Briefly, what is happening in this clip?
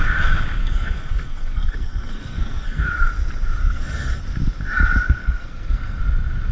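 Skis scraping and sliding on packed snow, with low rumbling from wind and movement on a chest-mounted action camera. A faint steady whine runs underneath.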